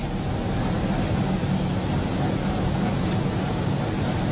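Steady low rumble with a constant low hum underneath, like a running engine or traffic, unbroken and with no distinct events.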